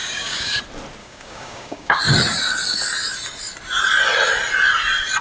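Chalk scratching on a blackboard as a diagram is drawn: two faint stretches of strokes, one about two seconds in and one about four seconds in.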